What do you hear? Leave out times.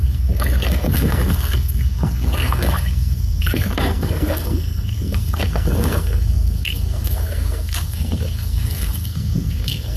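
Kayak paddle strokes in calm river water: irregular small splashes, drips and light knocks over a steady low rumble.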